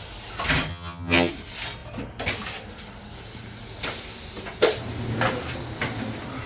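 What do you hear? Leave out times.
Irregular knocks, clunks and scraping sounds.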